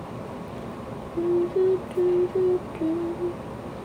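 A young woman humming a short tune with her mouth closed: a quick run of about six short notes that step up and down, starting a little over a second in and stopping around halfway through the last second.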